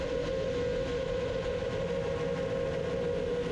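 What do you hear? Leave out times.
Brushless motors and propellers of a GepRC MOZ7 7-inch long-range FPV quadcopter whining steadily in cruise flight, heard through the drone's onboard GoPro, with the pitch wavering only slightly.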